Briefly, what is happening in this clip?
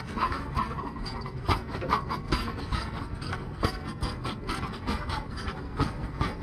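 BOXN open freight wagons rolling past, their wheels clattering over the rail in a fast, irregular run of clicks and knocks over a steady rumble.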